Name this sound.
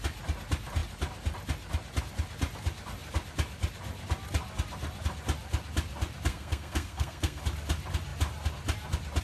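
tractor engine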